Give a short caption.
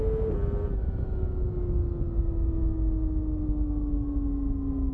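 BMW S1000RR inline-four sport bike engine heard from on board.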